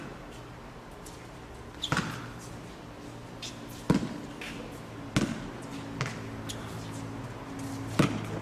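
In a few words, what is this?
basketball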